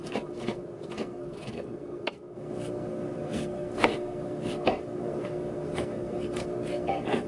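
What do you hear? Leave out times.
Kitchen knife dicing a tomato on a wooden cutting board: quick, irregular taps of the blade striking the board.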